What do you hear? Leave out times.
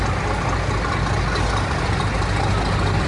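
A passenger ferry's engine running with a steady low drone, with water rushing along the hull.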